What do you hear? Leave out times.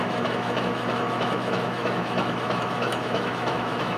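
Vertical milling machine switched on and running steadily.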